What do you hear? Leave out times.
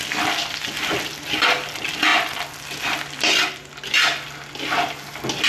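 A metal utensil stirring fried peanuts around a large wok in hot chili oil, with repeated scraping strokes over a low sizzle.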